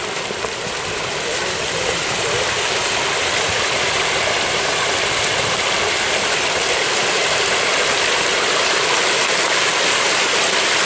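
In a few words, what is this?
stream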